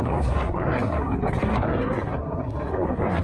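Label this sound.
wind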